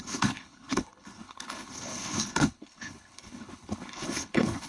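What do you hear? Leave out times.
Cardboard shipping box being torn open by hand: tape and flaps giving way in a few sharp cracks.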